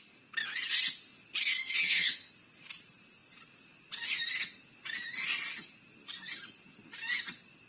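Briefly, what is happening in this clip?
Raccoons fighting: a long run of short, shrill screeches, a few of them sliding down in pitch. The screeches come in three bouts with brief pauses between them, and the last bout is quieter.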